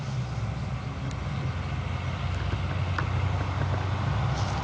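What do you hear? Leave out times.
A low, steady engine hum that slowly grows louder, with a few faint ticks and short hisses.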